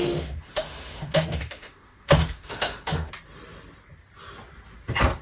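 A few scattered light clicks and taps from a tape measure being handled and pressed against a wall.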